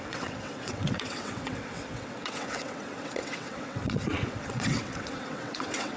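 Insects buzzing, with scattered sharp clicks and knocks of a wooden stick against a metal cooking pot as boiled meat is stirred.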